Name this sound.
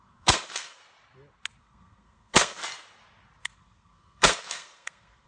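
pistol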